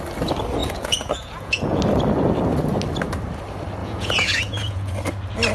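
Skateboard wheels rolling over concrete, with sharp clicks and knocks from the board, and a short high chirp about two-thirds of the way through.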